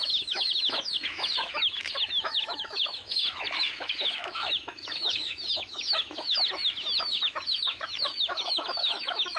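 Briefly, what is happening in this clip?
A flock of native chickens calling.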